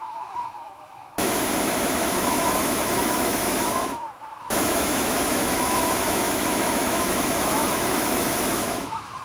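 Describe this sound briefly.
Hot air balloon propane burner firing in two blasts.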